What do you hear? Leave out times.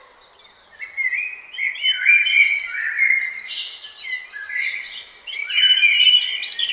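Many birds chirping and twittering in overlapping bursts of short, high calls, over a faint steady high tone.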